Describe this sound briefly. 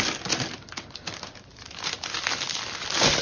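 Plastic packaging of a diamond painting kit crinkling and crackling as it is handled.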